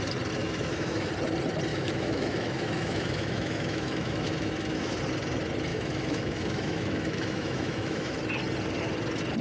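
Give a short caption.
Boat outboard engines idling: a steady hum over a constant hiss.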